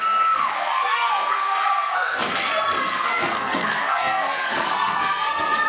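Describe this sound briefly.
A step team stomping and clapping in unison, a run of sharp thuds throughout, with loud voices shouting and chanting over the beat.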